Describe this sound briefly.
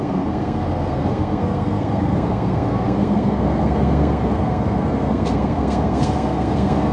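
Caterpillar C9 ACERT diesel engine of a 2004 Neoplan AN459 articulated bus, heard on board from a rear seat.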